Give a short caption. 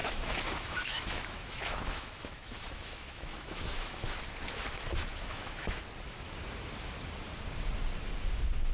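Footsteps of a hiker walking on a sandy, gritty bush track, irregular steps with low thuds of the footfalls.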